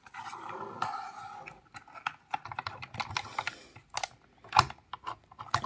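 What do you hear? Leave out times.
Fingers handling a small plastic diorama building and its battery box: an irregular run of light clicks, taps and scrapes.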